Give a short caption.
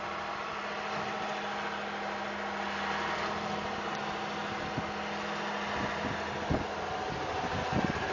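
Farm tractor engine running as it pushes snow with its front loader bucket, with scattered knocks.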